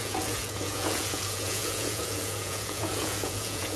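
Onion-tomato spice masala sizzling as it fries in an aluminium pressure cooker, stirred with a wooden spatula, with a few light scraping knocks of the spatula against the pot. This is the bhuna stage, the masala fried with fresh spice powders mixed in.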